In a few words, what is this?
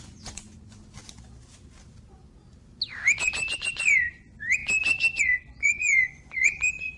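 starling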